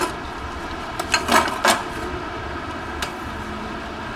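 Serving utensils clinking and scraping against bowls and pans as food is spooned out: a few short clinks, bunched together with the sharpest one just under two seconds in.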